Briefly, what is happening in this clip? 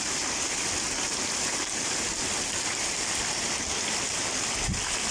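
Steady rain falling on a village's mud lanes and brick walls, an even hiss, with rainwater running along the lane.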